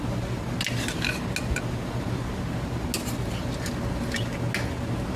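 An orange plastic ladle scooping soy-marinated crab pieces from a stainless steel tray onto a small ceramic plate: a handful of light, separate clicks and taps, over a steady low hum.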